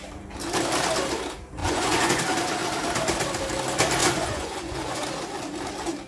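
Electric domestic sewing machine running, its needle stitching through folded cotton fabric in a fast, even run. It starts just after the beginning, pauses briefly about one and a half seconds in, then runs on and stops a little before the end.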